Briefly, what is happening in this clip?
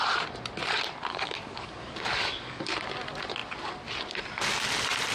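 Wooden spatula stirring and tossing mud crab pieces and glass noodles in a metal wok: repeated scrapes and clacks of shell and spatula against the pan over a frying sizzle.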